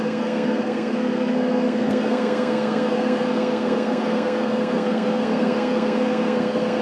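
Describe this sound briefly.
Aircraft noise from an RAF Voyager tanker.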